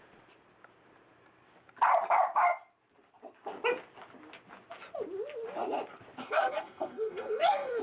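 Small Boston terrier–dachshund mix dog barking three times in quick succession about two seconds in, then whining and yelping in rising and falling pitch, excited while chasing a laser-pointer dot.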